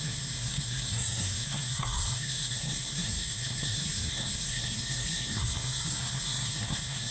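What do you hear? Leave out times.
Steady high insect drone in the trees over a low rumble.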